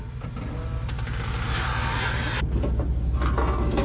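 Vehicle engine idling steadily. A rustling hiss rises over it for about a second and a half, and a few light metallic knocks come near the end, as the trailer's steel ramps are handled.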